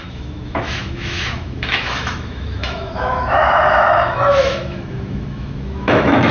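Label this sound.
rooster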